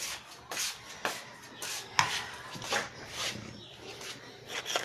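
Empty metal dog-feeding pot being handled and set down: a few scattered light knocks and scrapes.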